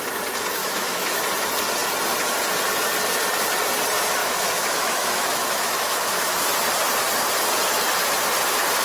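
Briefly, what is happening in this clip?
Kubota ER470 four-row combine harvester running as it cuts lodged rice.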